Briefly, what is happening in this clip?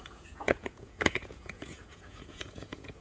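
Scattered light clicks and taps from a husky nosing at a wooden treat puzzle toy.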